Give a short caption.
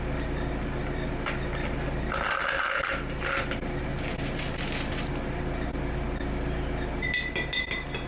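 Ceramic mug and metal spoon clinking over a steady electrical hum.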